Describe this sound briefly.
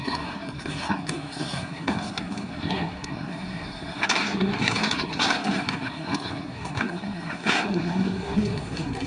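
Hitachi hydraulic excavator's diesel engine running, swelling again and again under hydraulic load as the machine digs and swings. Scattered clanks and clatter of the steel bucket and rocks cut through at irregular moments.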